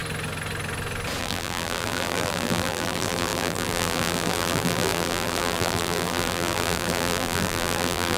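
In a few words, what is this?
pouring water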